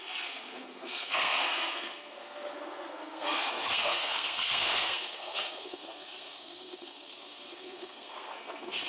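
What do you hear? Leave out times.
Compressed-air hissing from a teat-dip robot on a rotary milking parlour: a short burst.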